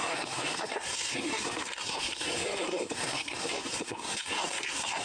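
Close-miked eating sounds: soup slurped from a spoon, then wet chewing and lip-smacking, with many small clicks in an irregular rhythm.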